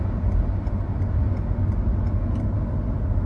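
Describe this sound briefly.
Steady low rumble of a car driving at speed, tyre and engine noise heard from inside the cabin.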